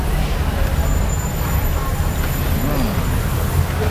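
Steady low rumble of road traffic, with a faint voice-like rise and fall about three seconds in.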